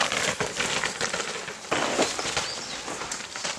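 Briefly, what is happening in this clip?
Downhill mountain bikes passing one after another on a dirt trail: knobby tyres rushing and crackling over dirt and roots as the bikes rattle by, in a series of passes that cut off suddenly several times.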